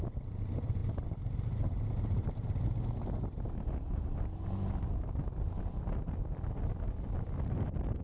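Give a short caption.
Motorcycles riding along a road: engine noise under heavy wind rush on the microphone, steady and loud.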